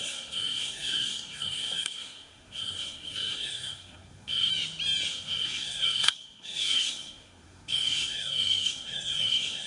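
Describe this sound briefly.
Birds calling in repeated bouts of high, quick chirping notes, with short pauses between bouts.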